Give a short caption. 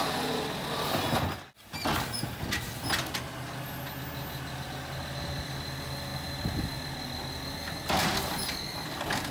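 Natural-gas Peterbilt side-loading garbage truck running while its automated arm lifts and empties wheeled bins: a hydraulic whine rises and falls as the arm moves, and several sharp bangs come as bins knock against the hopper.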